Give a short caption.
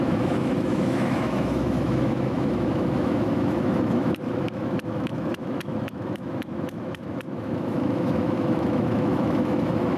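Steady mechanical drone with a constant hum running throughout.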